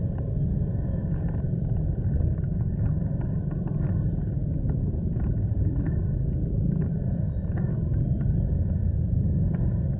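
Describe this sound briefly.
Steady low rumble of a Honda motor scooter and the road traffic around it, heard from the rider's own camera.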